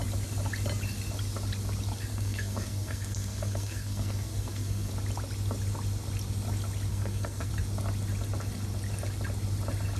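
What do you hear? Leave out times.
Breaded food deep-frying in hot oil: a steady sizzling hiss with many small scattered crackles and pops, over a steady low hum.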